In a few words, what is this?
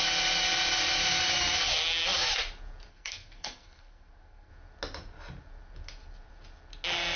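cordless drill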